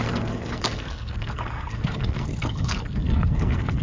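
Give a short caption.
Water splashing and sloshing around a loaded canoe as it is hauled through a shallow stream, with scattered knocks and clicks.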